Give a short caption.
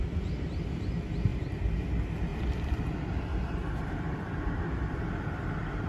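Hakone Tozan cable car's haul cable running over the track pulleys as the car climbs toward the station: a steady low rumble.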